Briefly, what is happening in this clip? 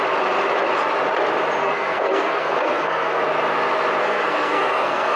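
John Deere 410 backhoe's engine running steadily, just above idle, while the hydraulics work the boom and bucket digging a trench.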